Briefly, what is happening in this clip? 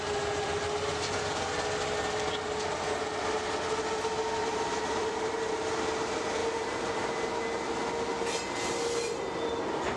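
TGM6A diesel-hydraulic shunting locomotive's diesel engine running steadily as it approaches and passes, its hum rising slowly in pitch.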